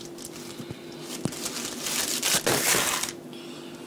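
Wrapping paper crinkling and tearing as a present is unwrapped by hand. The rustle comes about halfway through and lasts a little over a second, with one sharp crackle as its loudest moment.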